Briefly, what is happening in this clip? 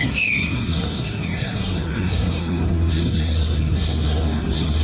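Outdoor rural ambience: a steady low background rumble with a thin, steady high whine, and birds chirping briefly a few times.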